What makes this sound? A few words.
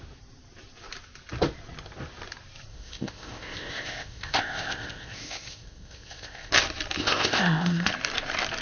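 plastic bag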